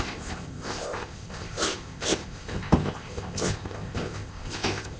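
Rustling and irregular soft knocks and clicks of a fabric storage box and its cardboard insert panels being handled and fitted together, over a faint steady hum.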